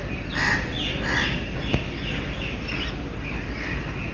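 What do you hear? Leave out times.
Birds calling on and off, many short calls.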